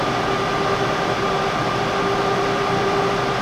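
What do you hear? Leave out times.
Steady hum of fans and running equipment in a small workshop: an even hiss with a few faint, constant whining tones and no change throughout.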